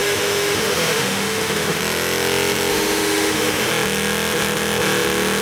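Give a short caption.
Car engine with a loud exhaust revved hard and held at high revs.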